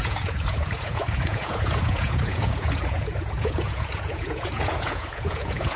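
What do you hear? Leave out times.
Wind buffeting the microphone in an uneven, low rumble, over small lake waves lapping against shoreline rocks.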